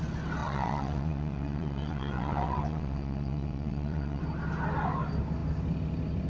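Steady low drone of an Alexander Dennis Enviro400 double-decker bus on a Dennis Trident 2 chassis, its diesel engine and running gear heard from inside the passenger saloon while the bus cruises.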